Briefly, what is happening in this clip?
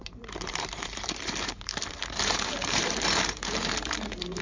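Clear plastic bag of key blanks crinkling and rustling as it is handled, with the metal keys inside shifting.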